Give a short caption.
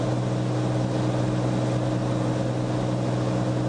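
Steady cabin drone of a Cirrus SR22T in flight: its turbocharged six-cylinder engine and propeller running at a constant setting, a deep even hum with a few overtones and no change in pitch.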